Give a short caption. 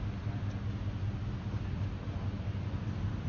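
City traffic ambience across several cuts: steady street noise with a low hum of vehicle engines.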